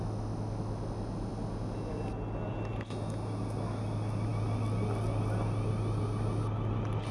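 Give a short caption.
South Western Railway Class 450 electric multiple unit moving slowly out of the station: a steady low hum under a continuous rumble.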